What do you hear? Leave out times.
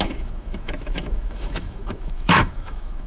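Scattered small clicks and scrapes of steel snipe-nose pliers and copper disc rivets against fibre cement roof slates.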